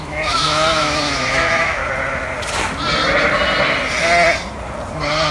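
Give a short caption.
A flock of ewes and lambs bleating continuously, many calls overlapping, some high and some deeper.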